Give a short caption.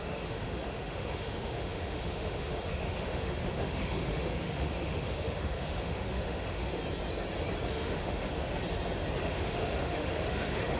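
Freight train's coal hopper cars rolling past, a steady noise of steel wheels on rail.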